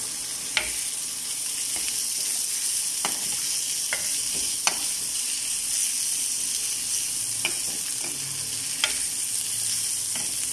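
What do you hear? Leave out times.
Shrimp in their shells sizzling in a frying pan, a steady hiss, with scattered clicks and scrapes of a spatula stirring them against the pan.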